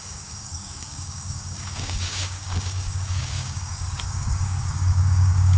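Insects trill steadily in the background while a stiff, partly thawed deer hide is pulled open and flipped over a fleshing beam, with brief rustles in the first half. A low hum grows louder through the second half and ends as the loudest sound.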